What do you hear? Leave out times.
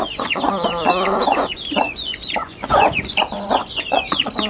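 A flock of chickens being fed: chicks peeping in many quick, high, falling cheeps, hens clucking in two spells, and scattered sharp clicks.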